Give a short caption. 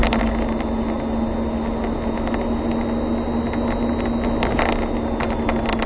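Car driving along a narrow paved road, recorded by a dashcam: steady engine and road noise with scattered sharp clicks and knocks.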